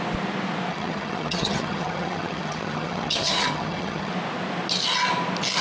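A spoon scraping thick chili-garlic sauce out of a bowl: four short scrapes, the last three louder and close together.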